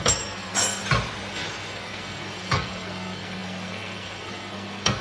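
Kitchen utensils clinking and knocking about six times against pan and dishes, the loudest about a second in and near the end, over a low steady hum.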